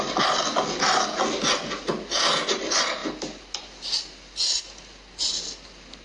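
Scissors cutting through fabric on a wooden table: snips close together at first, then a handful of separate snips with short gaps in the second half.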